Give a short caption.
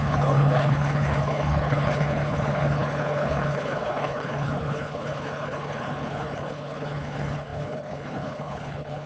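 Kubota DC-68G tracked rice combine harvester running steadily with a low engine hum. The sound fades gradually as the combine moves away across the field.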